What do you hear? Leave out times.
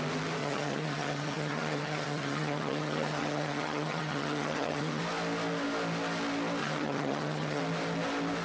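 Grave Digger monster truck's supercharged V8 engine held at high revs as the truck spins donuts, a loud steady drone.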